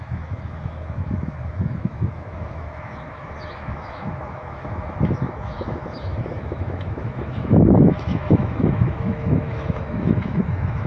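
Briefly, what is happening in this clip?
Outdoor ambience with irregular low rumbles of wind on the microphone and short, faint high chirps scattered throughout.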